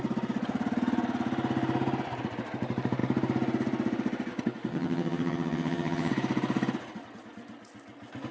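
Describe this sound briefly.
Motorcycle engine running with a quick, even beat as it rides along.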